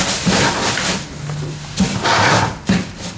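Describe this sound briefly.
Thin plastic trash bag rustling and crinkling in a series of short handling sounds as hands work it over the foam pool-noodle seat of a 5-gallon bucket toilet.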